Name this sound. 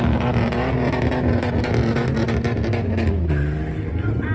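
car engine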